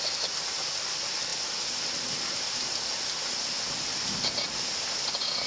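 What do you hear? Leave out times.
Heavy thunderstorm rain pouring steadily, a constant hiss.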